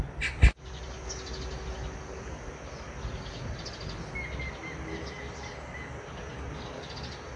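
Birds chirping and insects calling over a steady low rumble, with a loud knock about half a second in where the sound briefly cuts out.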